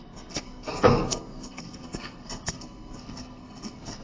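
Low room noise with a few faint, short clicks and one louder soft thump a little under a second in.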